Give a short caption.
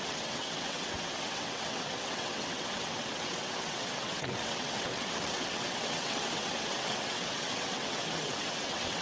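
Steady rushing noise at an even level, like heavy rain or rushing water, with no separate knocks or clatters standing out.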